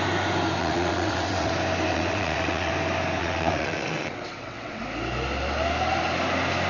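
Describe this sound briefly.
Caterpillar D6G crawler bulldozer's diesel engine running steadily under load as it works.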